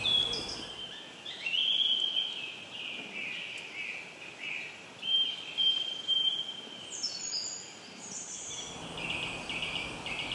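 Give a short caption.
Woodland birds singing in a morning chorus: many short, high phrases from several songbirds overlap.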